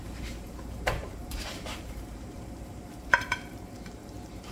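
Light clinks of a cooking utensil against metal cookware: a soft tap about a second in and a sharper double clink with a brief ring past the middle, over a low steady kitchen hiss.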